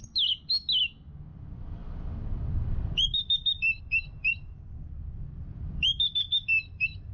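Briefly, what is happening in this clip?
Orange-headed thrush singing.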